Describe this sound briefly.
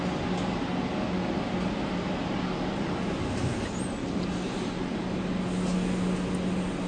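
Steady hum inside a metro car: an even rushing noise with a constant low tone, a few faint clicks and knocks.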